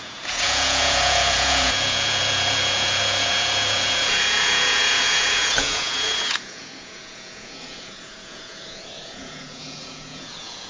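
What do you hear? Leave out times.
Cordless drill boring a hole through a fiberglass-laminated bowsprit.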